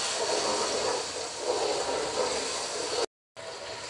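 Chopped onions and garlic-ginger paste sizzling in hot oil in a karahi while being stirred with a metal slotted spoon. The sound cuts out for a moment a little after three seconds in.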